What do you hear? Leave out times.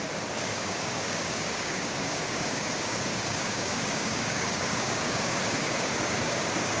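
Waterfall and rocky stream rushing steadily.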